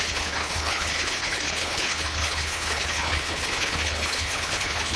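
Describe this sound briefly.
Silk handloom weaving a Paithani saree: steady mechanical clattering and rattling of the loom's wooden beater and jacquard mechanism, with no pause.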